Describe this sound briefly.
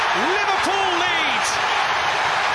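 Football stadium crowd cheering a goal.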